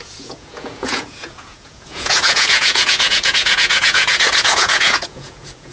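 Hand-sanding of a cocobolo wood axe handle: fast back-and-forth scraping strokes, about ten a second, for about three seconds starting roughly two seconds in. A light click and some faint handling noise come before.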